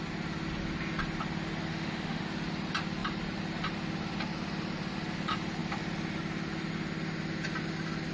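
A small stationary engine running steadily at idle with an even, low hum, and a few light clicks about a third of the way in and again past the middle.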